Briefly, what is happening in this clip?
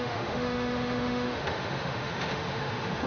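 Automated side-loading rubbish truck running with a steady mechanical hum, broken by sharp metallic clanks and knocks as its arm grabs and handles a wheelie bin.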